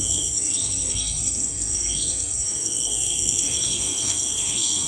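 Steady high-pitched insect chorus with short bird chirps repeating about once a second, and a brief low knock right at the start.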